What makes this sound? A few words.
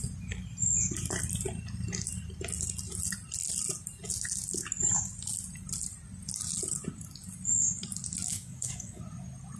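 chewing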